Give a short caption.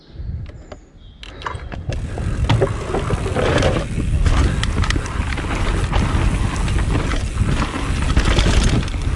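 Mountain bike ridden fast down a dirt woodland trail: a continuous rumble of tyres and rushing air, broken by rattles and clicks from the bike.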